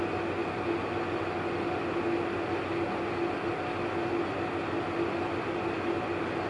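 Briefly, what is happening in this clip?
Shimabara Railway KiHa 2500A diesel railcar idling while stationary, a steady hum with one constant tone and no change in engine speed.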